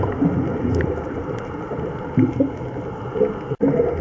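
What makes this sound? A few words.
scuba breathing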